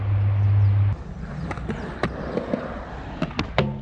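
Skateboard wheels rolling on concrete, then a quick series of sharp wooden clacks near the end as the board is popped and lands on a metal flat rail. A steady low hum runs through the first second and cuts off.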